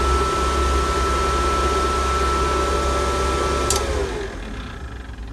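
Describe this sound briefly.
Cooling fan of an ASIC miner's power supply running steadily with a held whine.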